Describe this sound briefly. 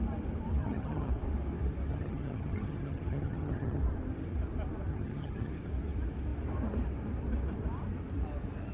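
Outdoor city ambience: indistinct chatter of people over a steady low rumble of traffic.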